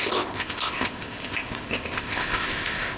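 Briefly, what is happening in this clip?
Close-miked eating of spicy beef soup (yukgaejang) with a spoon.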